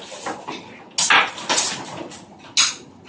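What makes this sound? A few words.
handling noise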